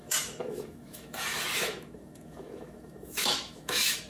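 A knife scraping chopped mushrooms off a plastic cutting board into the stainless-steel inner pot of an Instant Pot. There are a few light clicks and taps, a longer scrape about one and a half seconds in, and the loudest click near the end.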